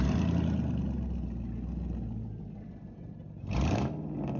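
1998 Chevy Silverado's engine firing up with a loud flare, easing down toward idle, then one quick throttle blip a little before four seconds in, falling back to idle.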